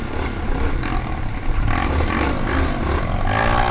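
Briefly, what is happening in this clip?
Single-cylinder off-road engine of a dirt bike or quad, revving up and down continuously as it is ridden along a dirt trail, heard from on board with wind buffeting the microphone.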